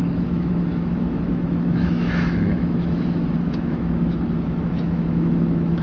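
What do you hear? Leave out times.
A steady low motor hum made of a few even tones.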